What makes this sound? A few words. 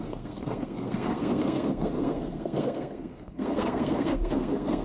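snowboard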